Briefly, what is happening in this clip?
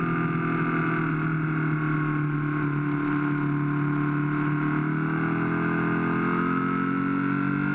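Aprilia Falco's V-twin engine heard from a camera mounted on the bike at speed, its note slowly rising and falling as the rider works the throttle through the bends, with rushing wind.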